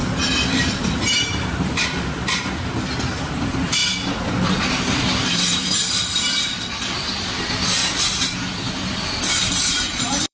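Pressed steel wheel rims clanking against each other as they are handled and stacked, a sharp metallic clank every second or so, over a steady low hum. The sound cuts off abruptly near the end.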